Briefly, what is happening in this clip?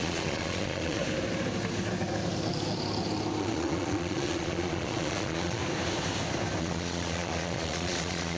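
Engines of a procession of classic sports and racing cars rolling past at low speed, one after another, a loud, steady rumble.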